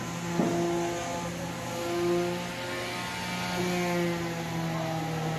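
Electric power sanders running on wood-filler-patched MDF, several motor tones at once whose pitch shifts as the sanders are pressed on and eased off, with one sharp knock about half a second in.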